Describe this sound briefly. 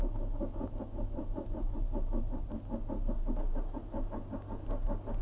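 LMS 'Crab' 2-6-0 steam locomotive working a goods train up a 1 in 100 gradient, its exhaust beating in a rapid, steady rhythm over a steady low hum.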